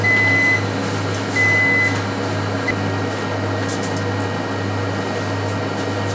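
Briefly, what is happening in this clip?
Sharp AX-HC2 oven running at 230°C with a steady hum as its timer runs out.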